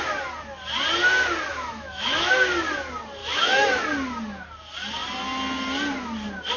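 Makita leaf blower running, its motor whine rising and falling in pitch about five times as the blower speeds up and eases off.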